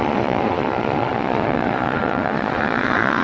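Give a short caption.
Steady rush of road traffic passing on the bridge.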